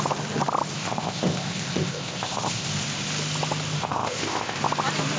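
Blocks of margarine pressed and rubbed across a hot takoyaki pan, the melting fat sizzling in the wells with clusters of quick crackles, over a steady low hum.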